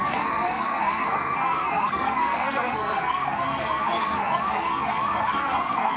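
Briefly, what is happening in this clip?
Emergency vehicle sirens wailing.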